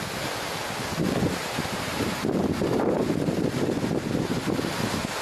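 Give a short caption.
Gusty wind blowing across the microphone, a steady rush with irregular stronger gusts, ahead of a monsoon thunderstorm.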